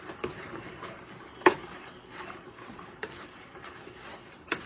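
Wooden spoon stirring wet ground beef in a stainless steel stockpot, with soft scraping and several sharp knocks of the spoon against the pot, the loudest about one and a half seconds in.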